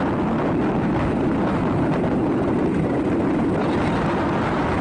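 Steady wind rush on the microphone mixed with vehicle engine and road noise, from riding along the road at speed.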